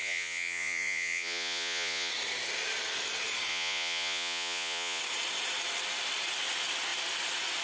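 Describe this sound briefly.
Angle grinder running under load as its disc cuts into the finned metal casing of an electric motor.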